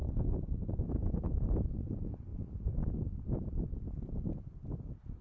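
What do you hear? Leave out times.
Wind buffeting the microphone, loud and low, with rustling and crunching of dry cereal stubble underfoot as the person filming walks through the field.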